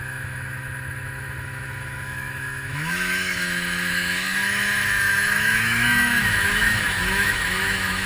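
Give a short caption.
Arctic Cat 700 snowmobile's two-stroke engine revving up and down as it works through deep powder.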